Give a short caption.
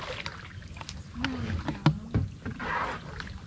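Kayak being paddled: paddle strokes in the water and scattered light knocks and clicks of the paddle against the plastic hull.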